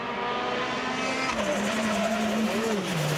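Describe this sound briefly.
Rally cars passing one after another at full throttle. Their engines climb through the gears and drop back at each shift, several times over; among them are a Citroën DS3 WRC and a Škoda Octavia WRC.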